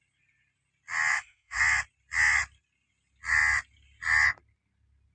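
A crow cawing five times: three caws in quick succession, a short pause, then two more. A single sharp click follows near the end.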